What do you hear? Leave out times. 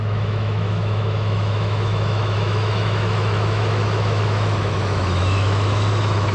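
Diesel engine of a crawler earthmoving machine running steadily at work.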